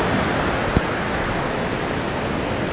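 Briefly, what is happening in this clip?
Small surf breaking and washing up a sandy beach.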